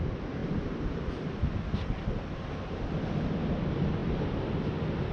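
Wind buffeting the microphone over a steady rush of ocean surf.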